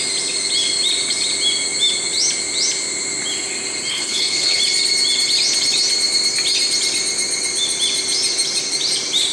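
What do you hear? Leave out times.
A chorus of higurashi (evening cicadas, Tanna japonensis) calling: overlapping trains of rapid repeated high notes that swell and fade in waves, over a steady high ringing.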